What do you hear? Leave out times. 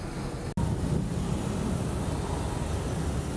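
Street traffic heard from a moving bicycle, with a bus running close alongside.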